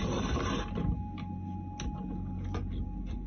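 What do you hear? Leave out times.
Electric pencil sharpener running as it grinds a coloured pencil to a point.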